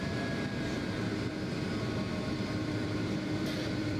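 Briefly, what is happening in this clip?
Boeing 767 cabin noise while taxiing: the jet engines' steady rumble and whine at low thrust.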